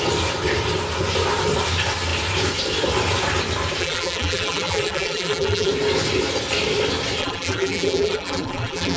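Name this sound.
running water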